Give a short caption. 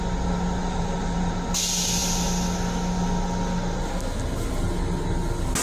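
Steady running noise of a Long Island Rail Road M7 car heard from its restroom.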